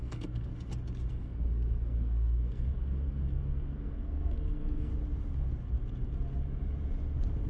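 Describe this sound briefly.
Car engine and road rumble heard from inside the cabin while driving slowly; the engine's low note drifts up and down as the driver works the throttle.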